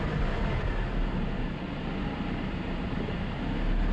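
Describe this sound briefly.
Jeep Wrangler engine running as it drives, a steady low drone.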